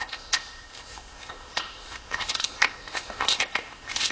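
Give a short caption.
Socket ratchet with a 10 mm head clicking in short runs as the supercharger's mounting bolts are unscrewed, with scattered single clicks and taps of the tool on metal.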